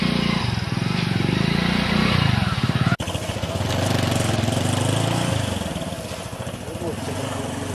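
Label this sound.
motorcycle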